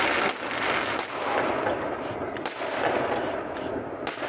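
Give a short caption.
Many fireworks going off at once.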